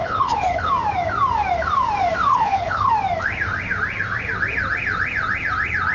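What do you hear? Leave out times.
Car alarm siren cycling through its tones.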